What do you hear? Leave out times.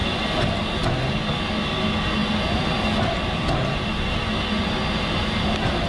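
Steam locomotive No. 734, a 2-8-0 Consolidation, approaching under steam: a regular beat of exhaust chuffs over a steady hiss of steam and running noise.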